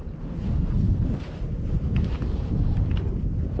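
Wind buffeting the microphone, a rough low rumble, with a few faint ticks.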